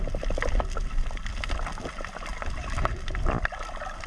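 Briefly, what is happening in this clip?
Muffled water sloshing and gurgling around an underwater camera, with bubbles and swimmers' fin kicks making irregular swells.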